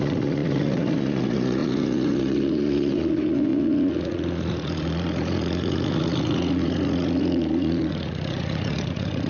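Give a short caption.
Motorcycle engine running under way off-road, its revs climbing and falling several times.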